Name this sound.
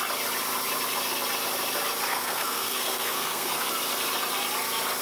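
plasma cutter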